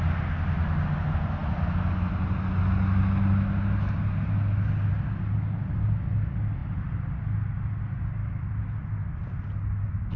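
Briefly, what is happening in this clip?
Road traffic.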